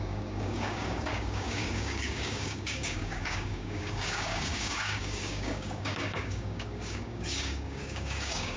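Rustling handling noise from dough balls and a floured metal proofing tray being handled, with two sharp clicks close together a little after halfway, over a steady low hum.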